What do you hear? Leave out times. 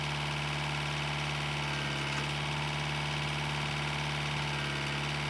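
Tractor engine idling steadily, its speed dipping briefly a few times.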